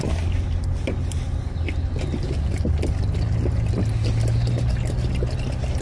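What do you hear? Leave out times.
A cat eating wet food from a plastic container: irregular small wet chewing and licking clicks over a low steady rumble.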